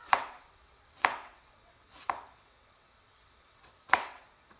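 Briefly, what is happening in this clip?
Chef's knife chopping through a firm orange vegetable onto a plastic cutting board.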